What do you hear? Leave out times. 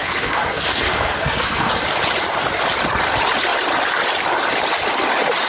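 Shallow river water running over a pebbly bed, mixed with wind buffeting the microphone.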